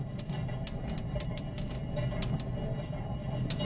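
Passenger train carriage running along the track: a steady low rumble with short clickety-clack clicks from the rails, coming in quick clusters.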